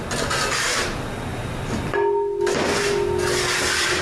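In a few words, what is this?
workbench scraping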